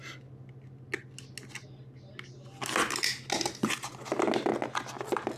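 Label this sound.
card packaging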